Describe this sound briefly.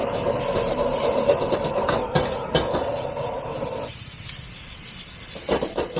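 Commercial gas wok burner running with a steady rush under the wok while a steel ladle knocks and scrapes against the wok as the noodles are stir-fried and tossed.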